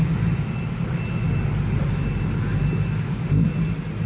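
Loaded dump truck's diesel engine running at idle, a steady low rumble, with a brief thump about three and a half seconds in.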